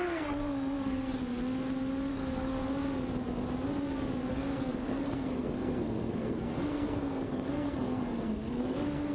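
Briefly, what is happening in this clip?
A 300mm FPV racing quadcopter's brushless motors and propellers whining, heard from its onboard camera; the pitch wavers constantly with throttle changes.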